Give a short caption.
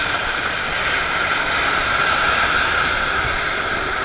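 Freight train wagons rolling past on the track close by.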